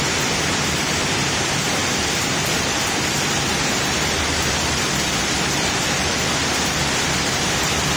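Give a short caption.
Heavy rain falling: a steady, even rush that does not let up.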